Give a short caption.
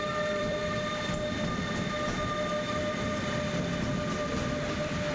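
EU43 (Bombardier TRAXX) electric locomotive hauling a passenger train out of a station.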